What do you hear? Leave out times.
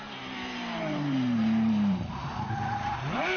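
Rally car engine falling in pitch as the car slows for a hairpin.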